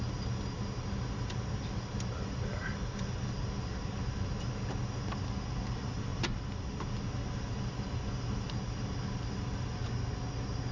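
Steady low machinery drone with a few faint clicks from wires and a cabinet shelf being handled, the sharpest click a little past halfway.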